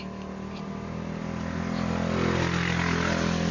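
An engine passing by: a low, steady hum that grows louder to a peak about two and a half seconds in and then fades. A brief click comes near the start.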